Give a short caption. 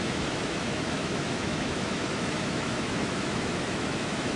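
Steady rushing of ocean surf breaking on a beach, an even noise with no single wave standing out.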